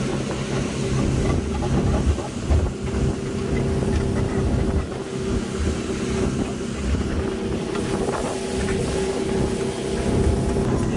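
Speedboat engine running steadily at high speed, about 70 km/h, with wind buffeting the microphone.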